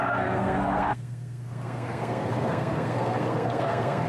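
Diecast toy cars rolling down a plastic track through the finish gate, a buzzing hum that cuts off suddenly about a second in, followed by a faint steady hiss.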